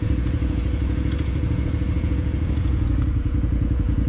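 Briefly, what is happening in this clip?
KTM 990 Adventure S's V-twin engine running steadily under way.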